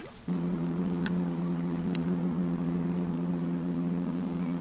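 Steady low motor hum with two or three even tones. It starts suddenly about half a second in and holds level.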